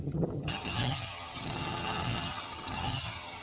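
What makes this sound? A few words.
chainsaw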